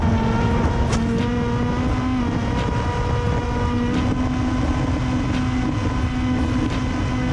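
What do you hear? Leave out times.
Electric motors and propellers of an FPV drone heard through its onboard camera: a steady pitched whine over wind rush.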